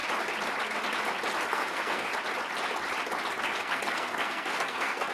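An audience applauding: a loud, steady round of many hands clapping.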